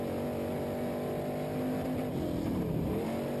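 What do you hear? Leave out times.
Dirt-track race car engine heard from inside the cockpit, running hard at racing speed.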